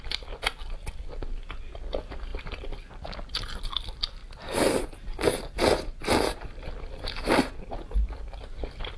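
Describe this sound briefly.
A person eating close to the microphone: chewing and biting spicy noodles and crab sticks, with noodles slurped in. It comes as an irregular string of short wet mouth sounds.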